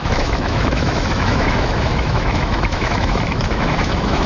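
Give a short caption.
A downhill mountain bike at speed on a rough dirt trail: wind buffeting the microphone over the steady noise of tyres and bike on the ground.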